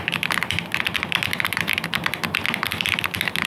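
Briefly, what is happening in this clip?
Fast, continuous typing on a JRIS65 mechanical keyboard fitted with stock Gateron Vermilion Bird switches, a PC plate, plate and case foam, and PBT keycaps: a dense stream of crisp keystroke clacks.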